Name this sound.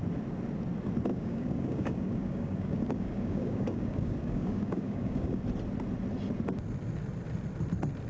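rumble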